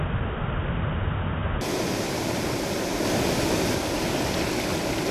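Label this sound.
waterfall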